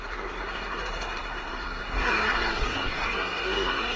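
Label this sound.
motorcycle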